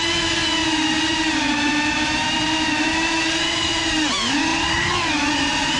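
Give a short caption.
Whine of a GEPRC Cinelog 35 3.5-inch cinewhoop's brushless motors and propellers in flight. The pitch mostly holds steady and dips briefly a few times as the throttle is eased.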